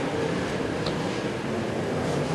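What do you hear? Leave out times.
A field of dirt-track modified race cars running laps together, their engines merging into one steady drone with engine notes wavering up and down.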